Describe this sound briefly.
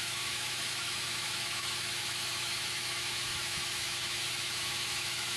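Compressed air hissing steadily into a Firestone 20.8R38 radial tractor tire as it is inflated, over a steady low hum.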